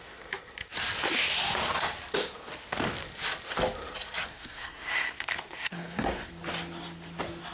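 Hands working rope around wooden posts and a metal frame: rustling, scraping and a series of sharp knocks. A steady low held note comes in about five and a half seconds in.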